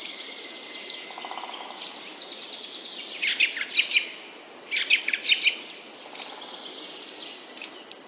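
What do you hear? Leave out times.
Several songbirds singing at once in a dense, continuous chorus of high chirps and quick downward-sweeping notes.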